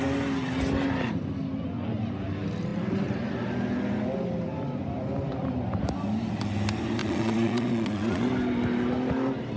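Several stock-car engines running together on a dirt figure-8 track, revving up and down so their pitch rises and falls, with a few sharp clicks between about six and nine seconds in.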